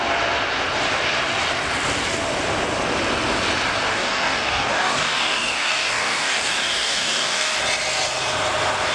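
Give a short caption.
Boeing 787-8's twin turbofan engines at takeoff thrust during the takeoff roll and lift-off: a steady jet roar with a faint whine running through it.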